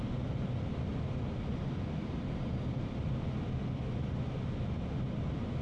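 Steady in-flight flight-deck noise of an Airbus A319 on final approach: a constant rush of air with a low hum underneath.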